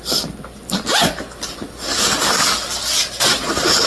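Zipper on a vintage Dooney & Bourke leather-and-canvas satchel being pulled open in several short rasps, with the canvas rustling as the bag is handled and tipped open.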